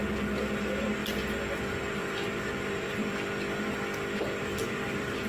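A steady low electrical hum with a few faint, soft clicks of people chewing and eating with their fingers.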